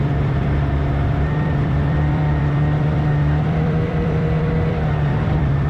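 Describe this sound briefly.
A 1979 Scorpion Whip snowmobile's Cuyuna 440 two-stroke twin engine running steadily under way, its pitch easing slightly up and down a few times as the throttle changes.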